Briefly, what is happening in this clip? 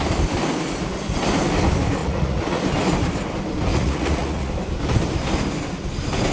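A long freight train of Koki container flat wagons rolling past on the steep grade, its wheels clacking over the rail joints in a steady rhythm.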